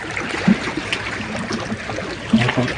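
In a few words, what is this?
water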